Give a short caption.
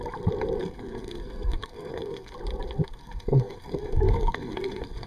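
Muffled water sounds recorded underwater.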